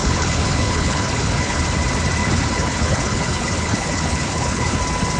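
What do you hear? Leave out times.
Military helicopter in flight, heard from inside the cabin with the side door open: steady rotor and engine noise with rushing air and a steady high whine.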